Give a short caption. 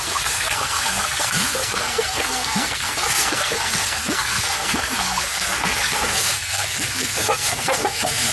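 Chickens clucking and cheeping, a scatter of short calls.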